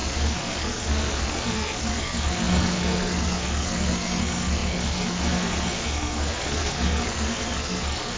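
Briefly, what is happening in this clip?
Steady helicopter noise picked up aboard the aircraft: a fast low pulsing from the rotor under an even rushing hiss, with a few steady hums from the engine.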